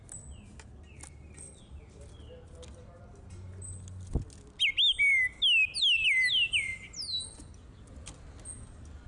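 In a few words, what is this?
songbird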